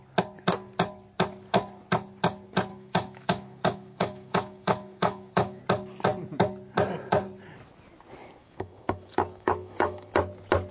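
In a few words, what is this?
hammer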